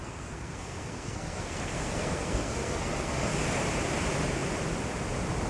Soundscapes > Nature
250730 055349 PH Ocean waves at White Beach
Ocean waves at White Beach, Puerto Galera (binaural, please use headset for 3D effects). I made this recording in the morning, from the terrace of an hotel located at White Beach, a beautiful sand beach in the surroundings of Puerto Galera (Oriental Mindoro, Philippines). Recorded in July 2025 with a Zoom H5studio and Ohrwurm 3D binaural microphones. Fade in/out and high pass filter at 60Hz -6dB/oct applied in Audacity. (If you want to use this sound as a mono audio file, you may have to delete one channel to avoid phase issues).
splashing, surfing, splash, binaural, field-recording, morning, ambience, Pacific, Philippines, atmosphere, ocean, Puerto-Galera, sand, soundscape, beach, white-noise, surf, sea-waves, waves, sea, shore, relaxing, wave, coast, nature